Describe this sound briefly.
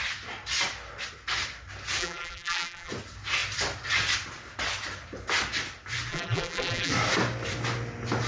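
Kickboxing sparring: irregular thuds of gloved punches and shin-guarded kicks landing, mixed with feet shuffling and scuffing on a concrete garage floor.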